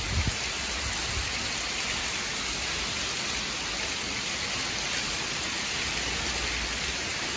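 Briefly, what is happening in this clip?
Steady heavy tropical-storm rain pouring down on a lawn and patio, an even hiss throughout.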